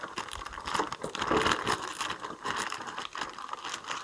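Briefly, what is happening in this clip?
Clear plastic wrapper of a pack of seed treat sticks crinkling and rustling irregularly, with many small crackles, as it is handled and a stick is worked out of it.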